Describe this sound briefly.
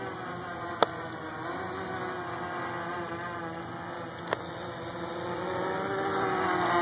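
Hobby King hexacopter's six electric motors and propellers buzzing in flight.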